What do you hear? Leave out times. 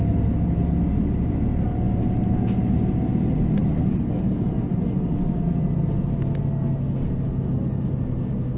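Cabin sound of a LiAZ 6213.22 articulated city bus under way: a steady engine and drivetrain rumble with a faint whine that drifts gently up and down in pitch, and small rattles and clicks from the body.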